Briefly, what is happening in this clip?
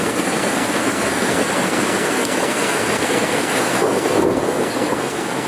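Steady rain falling on a paved courtyard and garden plants: an even, dense hiss that barely changes.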